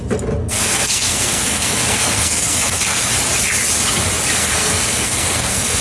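Tap water running steadily from a sink faucet onto a cutting board and fish, starting just under half a second in and stopping near the end, rinsing away loose fish scales.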